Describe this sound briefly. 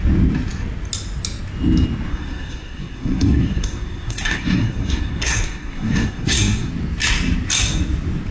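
Irregular metallic clicks and taps of a wrench and hardware being worked at the rear axle of a Cyrusher XF800 fat-tire e-bike's hub-motor wheel, over low handling noise.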